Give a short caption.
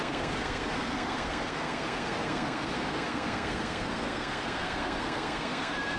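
Steady wind rumbling on the microphone, mixed with waves breaking on a shingle shore.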